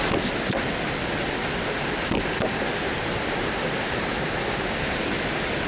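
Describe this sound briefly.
Cooking sounds.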